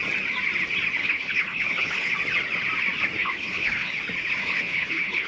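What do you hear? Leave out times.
A flock of about 3,000 twenty-day-old broiler chickens peeping and clucking in a steady chorus of many overlapping high calls.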